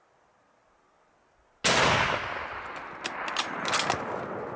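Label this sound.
rifle shot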